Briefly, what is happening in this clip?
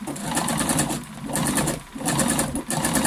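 Computerized sewing machine running a zigzag stitch in several runs, stopping and starting again as the coiled fabric strips are turned under the needle.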